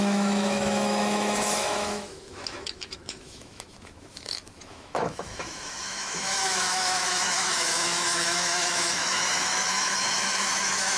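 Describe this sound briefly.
A small high-speed rotary carving tool running with a steady motor hum and a high grinding hiss as it works the carving material.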